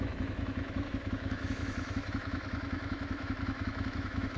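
Ducati Monster 796's air-cooled L-twin engine running at steady, moderate revs while the motorcycle is ridden, a rapid, even pulsing.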